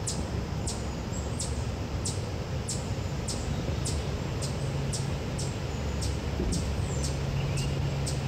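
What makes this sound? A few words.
bird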